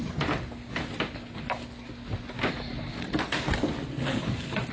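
Scattered light knocks and clicks in a quiet room, irregular and uneven in strength, over a faint steady hum that fades out about halfway through.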